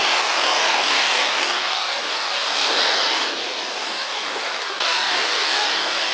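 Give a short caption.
A jet airliner passing overhead, its engines a steady distant whine over the sound of surf.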